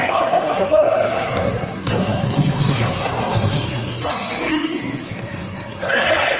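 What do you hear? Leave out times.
Live basketball game sound in a gym: a ball dribbling on a hardwood court, sneakers squeaking in short sharp chirps, and players' voices, all echoing in the large hall.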